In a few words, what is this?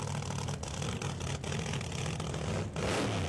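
race car engine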